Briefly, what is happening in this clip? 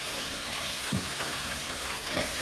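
Stuffed catfish fillets deep-frying in hot canola oil in an enameled cast-iron Dutch oven.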